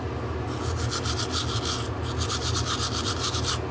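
Manual toothbrush scrubbing teeth in rapid back-and-forth strokes, starting about a second in, with a short break in the middle, and stopping just before the end.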